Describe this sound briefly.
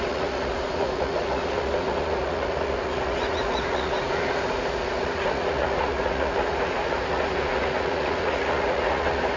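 A train running steadily.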